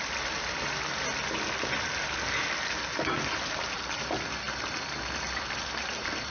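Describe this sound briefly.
A tomato, pepper and onion menemen with melting white cheese simmering and sizzling in a stainless steel frying pan on raised heat while a wooden spoon stirs through it.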